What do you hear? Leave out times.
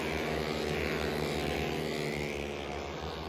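Racing motorcycles passing along a circuit's main straight one after another, their engine notes rising and falling in several swells as they go by.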